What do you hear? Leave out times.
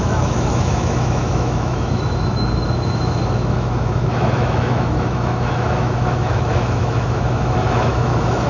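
Corded electric hair clipper buzzing steadily as it cuts a man's hair, a constant low hum over a background of steady traffic noise.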